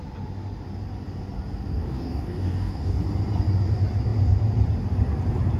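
A Bombardier Flexity tram approaching on street track, its low rumble growing steadily louder, with a faint steady high whine above it.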